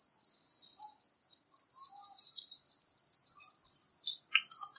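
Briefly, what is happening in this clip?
Besan-batter-coated potato cutlets (aloo tikki) shallow-frying in oil over low heat: a steady sizzle, full of fine crackles.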